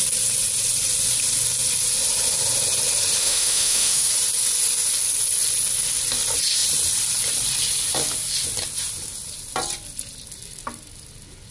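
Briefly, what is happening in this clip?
Squid and chili paste sizzling in an aluminium wok while a metal ladle stirs them.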